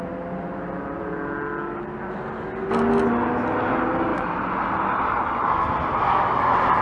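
Lamborghini Aventador's V12 engine, on a stock exhaust, accelerating past on track, its pitch rising steadily. About two and a half seconds in, an edit jumps to a louder, closer pass of the same car, the engine note mixed with tyre and wind noise.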